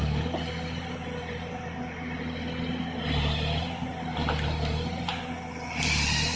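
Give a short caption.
Timberjack wheeled forestry harvester's diesel engine running steadily and surging several times under hydraulic load as the boom and harvester head move.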